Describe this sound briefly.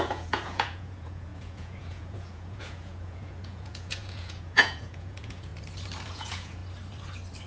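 Light clinks of eating utensils against a bowl.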